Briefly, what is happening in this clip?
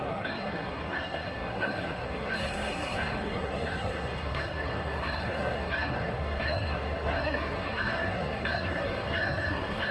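Freight train rolling past: steel wheels squealing against the rails, with repeated clicks over rail joints.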